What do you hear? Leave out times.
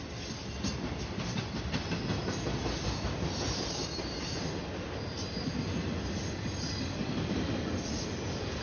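Norfolk Southern intermodal freight cars rolling past at steady speed: a continuous rumble of wheels on rail with some clickety-clack over the joints, and thin high squeals from the wheels coming and going.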